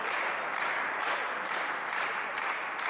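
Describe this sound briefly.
Live volleyball in a reverberant sports hall.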